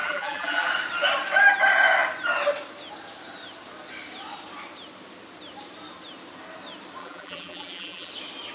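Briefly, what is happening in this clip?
A rooster crowing several times.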